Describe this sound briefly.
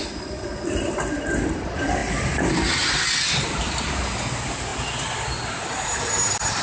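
Bombardier Flexity low-floor streetcar passing at street level, a steady rumble of its wheels on the rails mixed with passing road traffic.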